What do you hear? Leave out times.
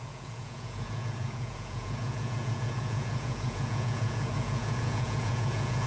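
Chevrolet 350 small-block V8 running, revved up and down a couple of times and settling back to a quieter idle.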